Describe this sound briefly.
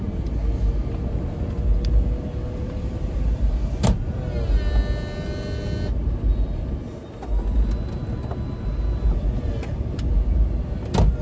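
Car driving with its convertible top down: wind buffets the microphone in gusts over road and engine rumble.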